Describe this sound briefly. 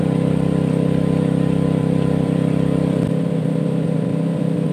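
A small engine running steadily at a constant speed, a continuous even hum.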